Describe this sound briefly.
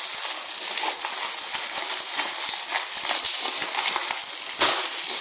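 Bubble wrap and paper packing crinkled and torn by hand to unwrap a parcel: a continuous dense crackling full of sharp snaps.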